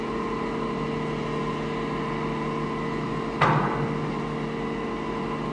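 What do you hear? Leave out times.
Diesel power pack of a Goldhofer PST/SL-E self-propelled modular trailer, a 207 kW Cummins, running with a steady humming drone of several constant tones.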